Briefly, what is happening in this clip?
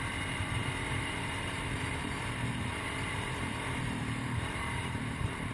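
CR450 motocross bike's engine running steadily under way on a dirt trail, heard from the rider's helmet, with short louder peaks scattered through.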